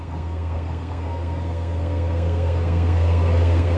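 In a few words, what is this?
diesel train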